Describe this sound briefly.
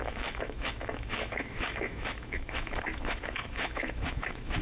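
Close-miked chewing of a mouthful of crisp lettuce salad: a steady run of quick, irregular crunches.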